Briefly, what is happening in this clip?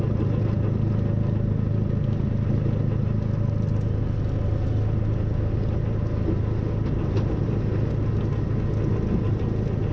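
Snowplough vehicle's engine running at a steady speed: a constant low drone with no change in pitch.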